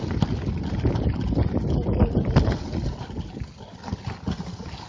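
Wind buffeting the microphone and the rattle and knocking of a mountain bike rolling over a rough path, louder for the first three seconds, then easing.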